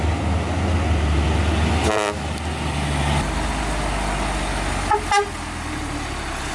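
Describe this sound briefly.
Heavy diesel dump trucks driving on a dirt haul road, their engines running under load, with the sound changing abruptly several times at cuts.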